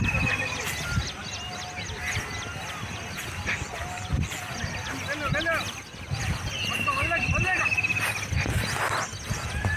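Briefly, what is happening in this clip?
People's voices calling out across an open field, heard in short scattered bursts.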